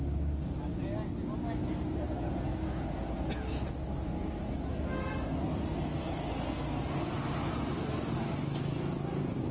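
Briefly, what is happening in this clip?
Steady low rumble of a running vehicle engine and nearby road traffic.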